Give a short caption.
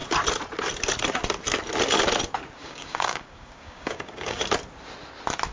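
Plastic clothes pegs being handled and clipped onto the edge of a tablet's glass screen to clamp it, making a string of sharp clicks and knocks.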